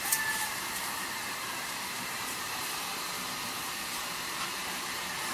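Steady background noise, with a dog's short low growl about five and a half seconds in.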